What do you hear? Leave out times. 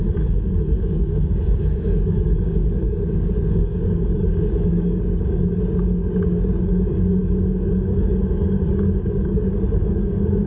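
Steady wind rumble buffeting an action camera's microphone while it is carried along on a moving bicycle.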